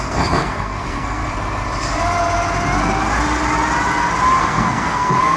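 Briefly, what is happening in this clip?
Diesel engine of a Chenggong ZL30B-II wheel loader running under load as it scoops soil and broken rock, its whine rising and falling in pitch as it works.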